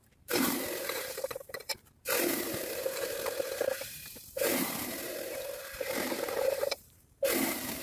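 Glass stirring rod scraping through wet potassium chloride crystals in a glass beaker, a gritty scraping with a few sharp clinks of the rod against the glass. It comes in short stretches that start and stop abruptly.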